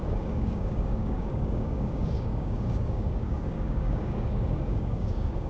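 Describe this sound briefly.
Toyota Crown driving, heard from inside the cabin: a steady low road and engine rumble with a few faint clicks.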